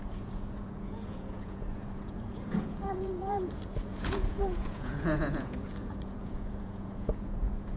Peacock in Vojanovy sady
Sound of the peacock wings, scratching the ground at upper terrace of Vojanovy sady. In the back of the garden there is a fountain, desolated stage and a few peacocks nesting in the vines.
Prague, Czech Republic, 1 April